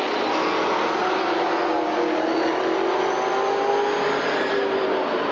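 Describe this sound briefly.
A pack of stock race cars running around an oval track, several engines sounding together at once, their pitch rising and falling as the cars go through the turn and past.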